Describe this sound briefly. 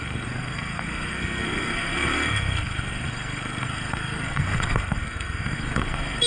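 Honda scooter engine running while riding through city traffic.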